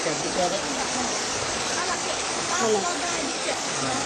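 A steady, loud rushing noise, with people's voices talking faintly underneath it.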